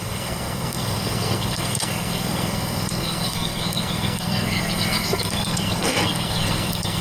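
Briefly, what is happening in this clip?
Steady low hum with a few sharp clicks.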